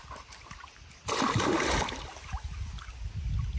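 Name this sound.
fish splashing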